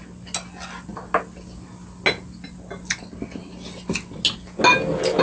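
Chopsticks and a spoon clicking and clinking against ceramic bowls as two people eat: scattered light taps, with a louder clink that rings briefly near the end.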